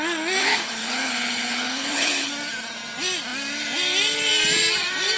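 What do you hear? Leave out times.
Small nitro engines of 1/8-scale RC buggies screaming as they race, their pitch rising and falling continuously with throttle and braking around the track, often two engines at once.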